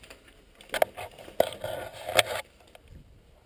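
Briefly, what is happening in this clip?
Footsteps crunching and scraping over broken concrete and rubble on a derelict floor.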